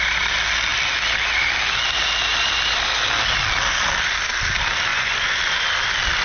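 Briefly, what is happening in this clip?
Saker mini 4-inch cordless electric chainsaw cutting through a branch: a loud, steady chain rasp with a high motor whine that wavers a little in pitch under load.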